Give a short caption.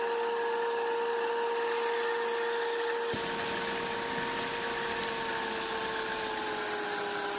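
Horizontal metal-cutting bandsaw running with coolant, its blade cutting through steel plate.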